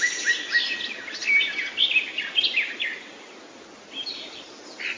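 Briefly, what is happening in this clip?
Birdsong.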